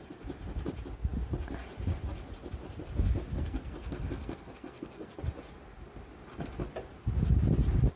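A coin scraping the coating off a scratch-off lottery ticket in quick, irregular strokes, loudest just before the end.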